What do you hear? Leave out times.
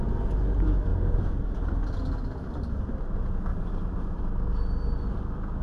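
Heuliez GX 327 city bus's rear-mounted engine idling, a steady low rumble.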